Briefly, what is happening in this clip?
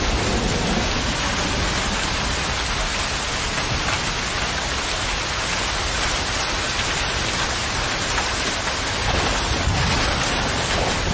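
Steady heavy rain on a motor grader's cab roof and windows, heard from inside the cab.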